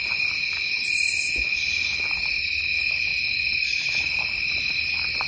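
Steady night chorus of crickets and other insects, several unbroken high-pitched trills layered together, with a few faint ticks.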